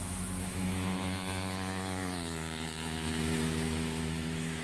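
A motorcycle riding past: its engine note drops in pitch about two seconds in as it goes by, then runs on steadily.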